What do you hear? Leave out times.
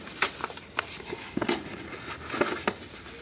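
A sheet of paper being folded and creased by hand on a wooden table.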